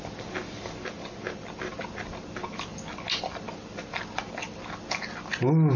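Close-miked chewing of a mouthful of grilled pork belly: many small wet mouth clicks and crunches. About five and a half seconds in comes a short hummed "mmm" of relish that rises and falls in pitch.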